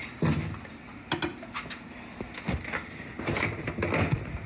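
Irregular light clicks and taps of hard plastic, a dozen or so, as plastic feeder-insect containers are handled and nosed by cats, with sharper knocks about half a second in and about four seconds in.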